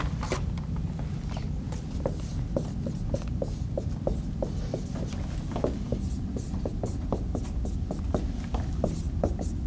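Dry-erase marker writing on a whiteboard: faint, irregular squeaks and taps of the pen strokes, several a second, over a low room hum.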